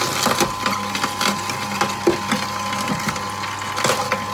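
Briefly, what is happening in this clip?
Electric juicer running: a steady motor hum under constant crunching and crackling as vegetables are crushed and pressed through it.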